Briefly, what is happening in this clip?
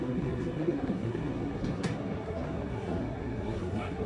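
Interior running noise of a New Taipei Metro Circular Line train on its elevated track.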